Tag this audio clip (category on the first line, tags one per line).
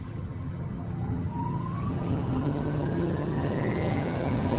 Soundscapes > Urban
streetcar
tram
transport